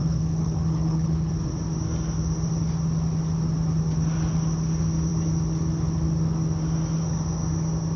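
Steady background noise: a constant low hum with a thin, unbroken high-pitched whine above it, and no distinct clicks or strokes.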